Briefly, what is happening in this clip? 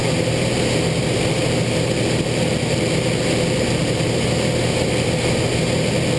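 Single-engine light aircraft's piston engine and propeller running at a steady drone, heard from inside the cockpit. The pitch and loudness hold constant.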